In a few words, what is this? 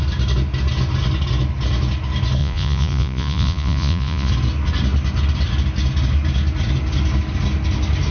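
car engine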